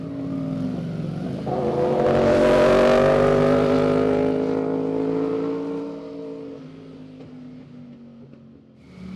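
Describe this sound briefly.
Cars and sport motorcycles passing one after another on a winding road, each engine swelling as it nears and fading as it goes.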